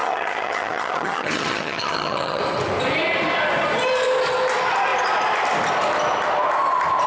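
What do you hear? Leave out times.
Live basketball play in a gym: the ball bouncing on the hardwood court, with players and spectators talking and shouting throughout, echoing in the hall.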